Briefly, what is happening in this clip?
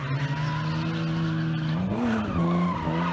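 Nissan 240SX drift car revving hard under wheelspin, the engine note climbing and dropping again and again while the rear tyres screech.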